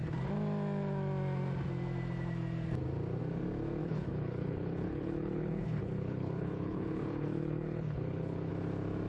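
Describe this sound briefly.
Yamaha YZF-R3's 321 cc parallel-twin engine through an Akrapovic full-system exhaust, riding at road speed. The engine note rises with throttle and drops suddenly in steps at gear changes, many times over.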